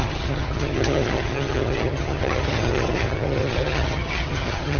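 Covered hopper cars of a freight train rolling past at close range: a steady heavy rumble of wheels on rail, with scattered clacks as the wheels cross rail joints.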